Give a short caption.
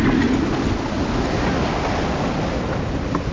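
Wind buffeting the microphone on a ship's open deck, a steady low rumble of noise.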